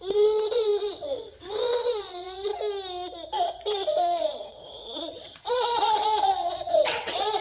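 A baby laughing hard in long, high-pitched bouts with short breaks between them; the loudest bout comes near the end.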